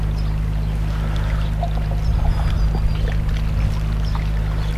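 Water lapping and trickling at the shoreline, with faint irregular splashes and ticks over a steady low rumble.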